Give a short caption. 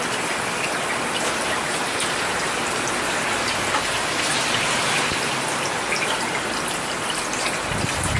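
Steady rain falling, an even hiss with scattered sharp drop ticks.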